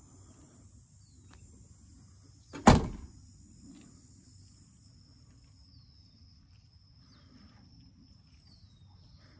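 Rear hatch of a 1997 Toyota Supra Turbo slammed shut: one loud thump about two and a half seconds in. Steady high insect chirring continues underneath.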